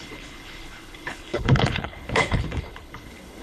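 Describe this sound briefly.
Scattered knocks and clicks with a few heavier thuds.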